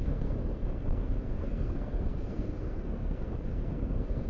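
Loud, steady wind rumble on the microphone of a helmet-height camera, from air deflected off a Yamaha XMAX 250 scooter's tall stock windscreen at about 50 km/h, masking the scooter's engine.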